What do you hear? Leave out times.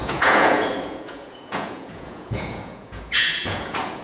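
Squash ball being hit back and forth in a rally.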